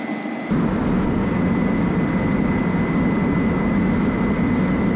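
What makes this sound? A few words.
fire truck engine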